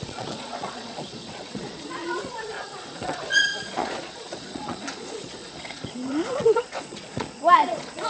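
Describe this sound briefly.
Indistinct voices of adults and children talking and calling out, with a few sharp knocks.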